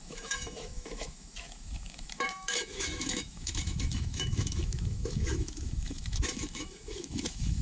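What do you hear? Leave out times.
Metal camp cookware being handled: a lid and pot clink together several times with short metallic rings.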